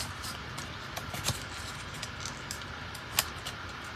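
A few light, scattered clicks and taps of small plastic pieces being handled on a desk, the sharpest one about three and a half seconds in, over near silence.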